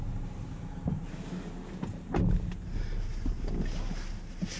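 Someone getting into a car's driver's seat, the door shutting with one heavy thump about two and a half seconds in, with small clicks and clothing rustle around it over a steady low hum.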